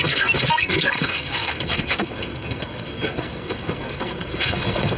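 Small knife cutting into the rind of a whole peeled pineapple: a quick run of short clicks and snips in the first second or so, one sharp cut a little over two seconds in, then lighter scattered cuts.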